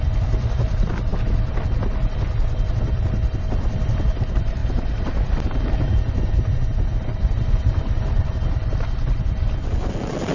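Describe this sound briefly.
UH-1 Huey helicopter in flight, heard from inside the cabin with the doors open: a steady loud rotor and engine rumble with wind rushing past.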